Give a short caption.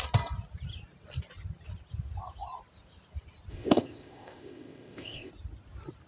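Steel crowbar striking and prying at a cracked boulder: an irregular series of sharp metallic clinks of iron on stone.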